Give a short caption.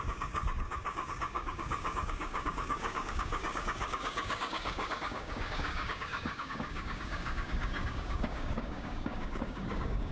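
Steam tank locomotive hauling a passenger train, working steadily as it comes round the curve, its sound growing closer.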